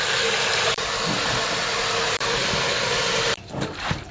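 Tap water gushing steadily into a stainless steel basin while salted winter cabbage is swished and rinsed by hand, the flow carrying a constant tone. The water cuts off suddenly about three and a half seconds in, leaving soft wet rustles as the rinsed leaves go into a plastic colander.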